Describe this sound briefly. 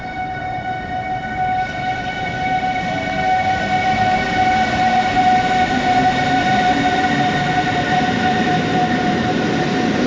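Intercity passenger train pulling out past the platform.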